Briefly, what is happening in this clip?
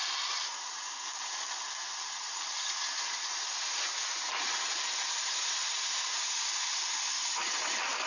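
Steady hissing from a 3-cylinder 0-8-4 live steam garden-railway locomotive under steam.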